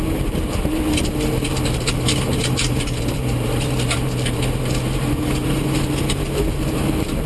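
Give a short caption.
Nissan R32 Skyline GT-R's turbocharged straight-six running hard at track speed, heard from inside the cabin.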